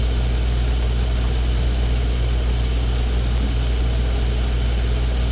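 Butter and oil sizzling steadily in hot frying pans, an even high hiss, over a low steady hum.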